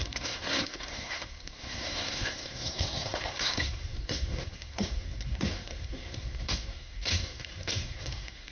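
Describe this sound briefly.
Dry wooden branch being chopped with a machete.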